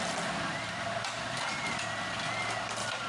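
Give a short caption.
Toyota 4Runner's engine running at a steady idle while its front winch hauls it slowly up a steep dirt bank, with a wavering whine over the engine and scattered clicks and knocks.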